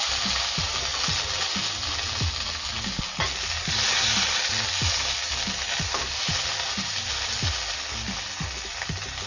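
Asparagus sizzling in hot sesame oil in a wok, a steady hiss that swells again about three and a half seconds in and then slowly settles.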